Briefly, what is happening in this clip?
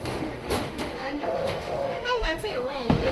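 Bowling alley din: bowling balls thudding onto the lanes and pins crashing, a handful of sharp impacts over steady background chatter of many voices in a large echoing hall.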